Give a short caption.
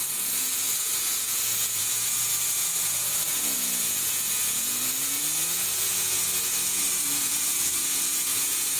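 Power drill spinning a sanding disc against a wooden knife handle: a steady motor whine over the hiss of sanding.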